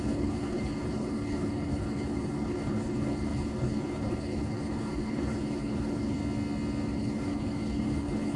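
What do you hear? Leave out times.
Airbus A320-214's CFM56 turbofan engines running steadily during the climb after takeoff, heard inside the passenger cabin: a loud, unchanging drone with a strong low hum and several fainter higher tones over a rushing noise.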